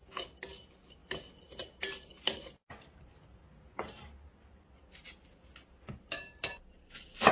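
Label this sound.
knife chopping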